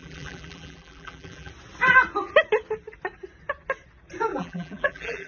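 A person laughing in runs of short bursts, loudest about two seconds in, with a second, shorter run of laughter about four and a half seconds in.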